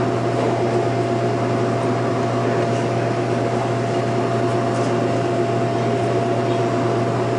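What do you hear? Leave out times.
Steady hum of restaurant kitchen machinery: a constant low drone with a fainter, higher steady tone, and a few faint light clicks over it.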